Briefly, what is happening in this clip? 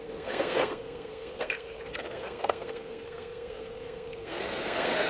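Power drill driving screws into light-steel frame profile.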